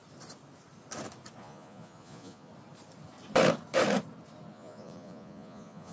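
Two short scrapes close together about three and a half seconds in: the heavy concrete sculpture being shifted on the concrete work table. There is a fainter scrape earlier from patching the cylinder with a wooden stick.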